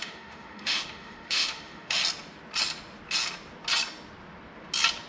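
Hand ratchet with a 7/16-inch socket tightening a nut: a run of short clicking back-strokes, a little under two a second, about eight in all, the last after a brief pause.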